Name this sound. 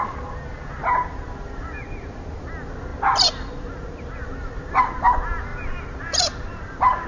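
animal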